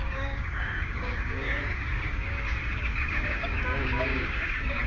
Dumfries, UK - whooper swan soundscape ... dummy head ...
whooper swan soundscape ... folly pond ... dummy head with luhd in ear binaural mics to olympus ls 14 ... bird calls from ... mute swan ... canada geese ... mallard ... oystercatcher ... wigeon ... shoveler ... snipe ... teal ... jackdaw ... redshank ... barnacle geese flock fly over at 23 mins ... ish ... compare with sass recording made almost the same time in the scottish water hide some 100m+ away ... time edited extended unattended recording ...